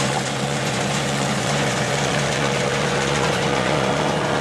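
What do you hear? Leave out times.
Monchiero walnut harvester running steadily: a constant engine drone with a broad noisy hiss from its sweeping brushes and pickup working through leaves and nuts.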